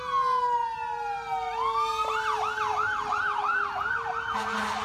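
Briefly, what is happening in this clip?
Fire engine and ambulance sirens sounding together as they respond, loud and overlapping.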